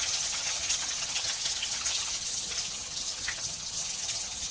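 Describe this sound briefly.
Whole masala-stuffed bitter gourds frying in hot oil in an iron kadhai: a steady, dense sizzle with fine crackling spatter, kept up as more gourds are laid into the oil one after another.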